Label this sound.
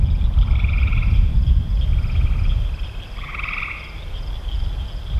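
frog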